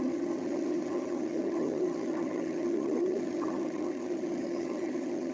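Steady low hum from an old CRT television's speaker, broadcast audio with faint indistinct voices in it.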